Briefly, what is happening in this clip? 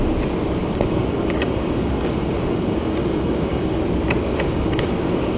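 Light, scattered metal clicks and ticks from a flat multi-tool wrench being fitted to and turned on the nut of a bicycle's coaster brake arm bolt.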